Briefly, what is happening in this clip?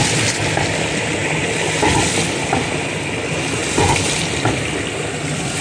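Hydraulic ram pump cycling.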